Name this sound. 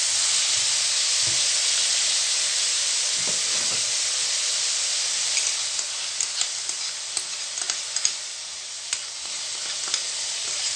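stir-frying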